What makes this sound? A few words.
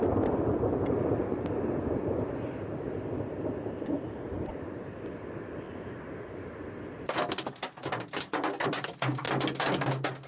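thunderstorm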